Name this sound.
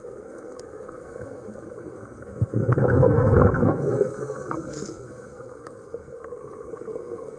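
scuba bubbles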